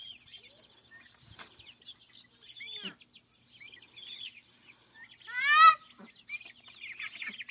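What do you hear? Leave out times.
Young chickens calling softly: scattered short high chirps and clucks.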